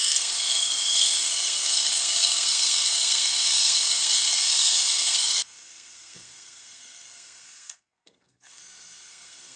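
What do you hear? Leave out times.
A belt grinder grinding a small steel knife part against its abrasive belt.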